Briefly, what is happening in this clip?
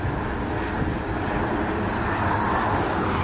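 Double-stack intermodal freight train rolling past: a steady rumble of wheels on rail and cars moving, with faint scattered clicks.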